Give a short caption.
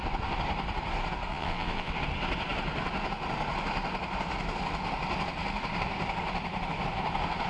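Western Maryland No. 6, a three-truck Shay geared steam locomotive, passing close by at a slow pace under power. Steady steam exhaust mixes with the clatter of its gear-driven trucks and wheels on the rails.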